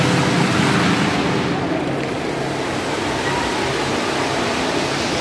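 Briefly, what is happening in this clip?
Fountain water jets splashing down into the pool: a steady rush of falling water.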